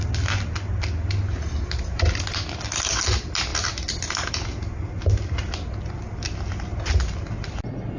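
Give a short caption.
A turtle's claws scratching and scraping on tatami matting as it crawls out from under a curtain, with fabric rustling. It comes in two bouts of scratching.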